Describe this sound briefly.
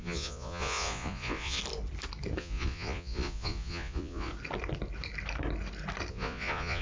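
A person biting and chewing Krispy Kreme glazed doughnuts: a steady run of small mouth clicks and chewing sounds.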